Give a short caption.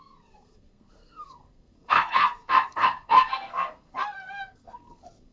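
Cairn terrier whining softly.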